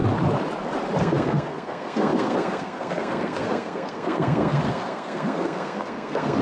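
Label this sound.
kayak paddle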